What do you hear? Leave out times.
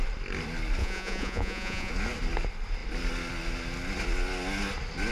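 Sherco SE-R 250 two-stroke enduro bike engine revving up and down as it is ridden along a rough dirt trail, with wind buffeting the helmet-camera microphone and scattered knocks from the trail.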